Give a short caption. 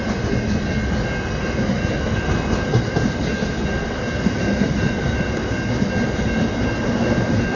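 SCT Logistics freight train's boxcars rolling steadily past, their wheels rumbling and clattering over the rails, with a steady high-pitched ring over the rumble.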